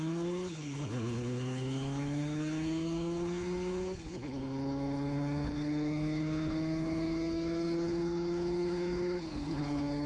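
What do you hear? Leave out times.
Two-stroke Simson moped engine with an 85 cc BT Spezial cylinder and a Jackmotors expansion-chamber exhaust, accelerating hard through the gears.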